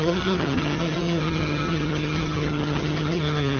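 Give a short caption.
Motocross dirt bike engine heard up close from onboard at race pace, its pitch rising and falling again and again as the throttle is opened and closed through the track.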